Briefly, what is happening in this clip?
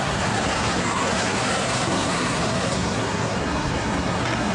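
2001 Cadillac DeVille with its 4.6-litre V8 driving slowly past on concrete.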